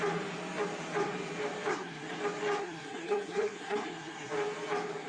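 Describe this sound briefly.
5-axis CNC router cutting a wooden workpiece.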